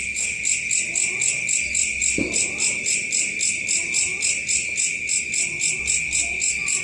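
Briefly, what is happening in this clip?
Night insects calling: a steady, unbroken high trill.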